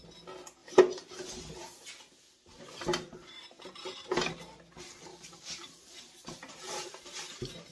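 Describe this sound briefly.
Irregular metal clunks and rattles as an electric motor is worked back into the cast metal housing of a Shopsmith Model 510 headstock and its belt is fitted over the pulleys. Several sharp knocks with a short ring stand out.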